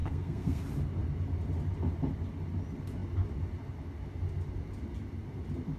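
Cabin of a Class 321 electric multiple unit in motion: a steady low rumble from the wheels and running gear on the track. A few light clicks and rattles come through near the start and about three seconds in.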